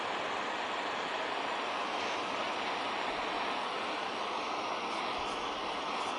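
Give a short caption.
Hand-held gas torch burning with a steady rushing hiss as its blue flame heats a brass plate to melt tinning fluid and solder onto it.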